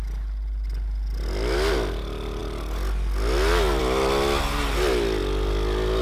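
Small underbone motorcycle engine fitted with a Supra 125 carburettor, revved hard twice in first gear for a wheelie attempt: the pitch climbs and drops back each time, then holds steady. Heavy wind buffeting on the microphone, and the sound cuts off suddenly at the very end.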